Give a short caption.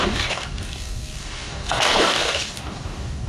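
Hooked striped bass thrashing and splashing at the water's surface as it is brought in, in three bursts of splashing.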